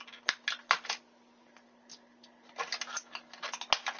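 Small plastic toy traffic cones being worked out of a tight-fitting moulded plastic box insert: a quick run of light plastic clicks and taps, a pause of under two seconds, then another run of clicks.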